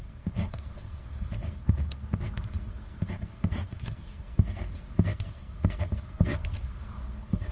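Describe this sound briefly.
Diamond colored pencil writing on kraft paper: faint scratches and light taps of the tip as it is set down and lifted for short, separate strokes.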